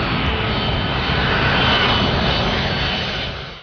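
Jet airliner passing overhead: a rushing engine noise with a high whine, swelling to its loudest about two seconds in, then fading and cutting off abruptly near the end.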